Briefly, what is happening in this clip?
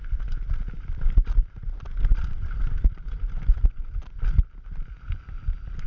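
Scott Gambler 720 downhill mountain bike ridden fast down a dirt trail: a constant low rumble of wind and tyres on dirt, broken by many sharp rattles and knocks from the bike over bumps and rocks. A buzzing hum comes and goes throughout.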